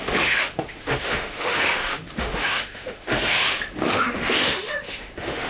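A stiff-bristled broom brushed across a fabric sofa seat in repeated strokes, about one or two a second, sweeping crumbs and debris off the upholstery.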